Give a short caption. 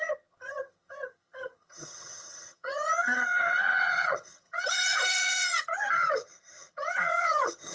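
A boy's voice with a mouth full of sour candy, lips shut.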